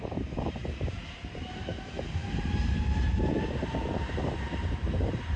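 Distant Boeing 737-300's CFM56 jet engines on approach to land: a steady jet whine with thin tones that rise slowly in pitch, getting a little louder. Gusts of wind on the microphone add a heavy low rumble.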